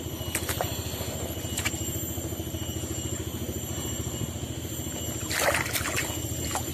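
Sharp clicks and rattles from handling a prawn and a round mesh keep net, loudest in a cluster about five and a half seconds in, over a steady low motor drone. The audio drops out briefly near the end.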